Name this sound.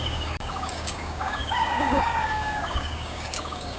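chicken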